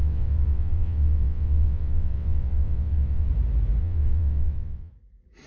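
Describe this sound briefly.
Wind buffeting a phone's microphone on the open deck of a moving ferry: a loud, rough, low rumble.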